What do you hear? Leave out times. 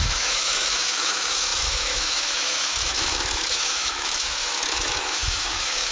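Makita DUH602 18 V LXT cordless hedge trimmer running steadily, its reciprocating blades cutting through hedge leaves and twigs, with occasional low thumps.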